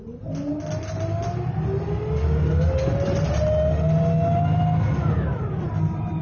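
City bus accelerating from a stop, heard from inside the cabin: a low engine rumble under a whine that climbs steadily in pitch for about five seconds, then fades.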